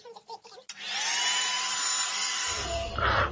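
Revlon One-Step hair dryer brush running faintly: its motor whine rises and then holds over the blowing hiss from about half a second in, and stops about two and a half seconds in.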